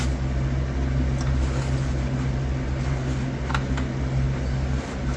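Steady low hum of a running shop fan, with a few short clicks from hands working in the car's body cavity, two near the start and one past the middle.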